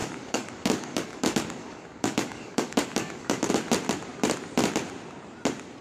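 Aerial fireworks going off in a quick, uneven string of sharp bangs, about three a second, each dying away briefly before the next.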